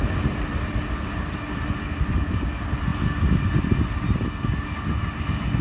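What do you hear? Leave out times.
Komatsu crawler bulldozer's diesel engine running steadily with the clank of its steel tracks, a low rumble under a steady whine.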